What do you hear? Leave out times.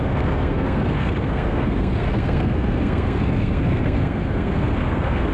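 2009 Yamaha Vector snowmobile's four-stroke three-cylinder engine running at trail speed, heard as a loud, steady rush with wind on the handlebar-mounted microphone.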